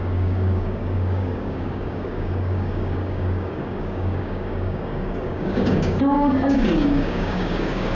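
OTIS 2000 hydraulic lift car with a steady low hum as it arrives and settles at the floor. About six seconds in come a few sharp clicks and a louder rumble as the sliding doors open.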